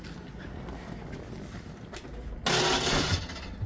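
A short, loud clatter about two and a half seconds in as a foot steps onto framed solar panels lying on the van floor, over a low steady rumble.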